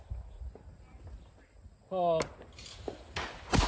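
A single loud shotgun shot near the end, the first shot at a true pair of clay targets, with a short echoing tail. About two seconds in there is a brief called command for the targets, and a faint click at the very start as the gun's action closes.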